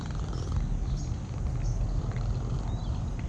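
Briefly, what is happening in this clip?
A domestic cat purring steadily while it is petted.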